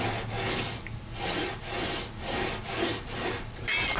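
Mechanical pencil lead scratching across wood through the marking slot of a steel rule, drawing a line in repeated short strokes at about two a second, with a small click near the end.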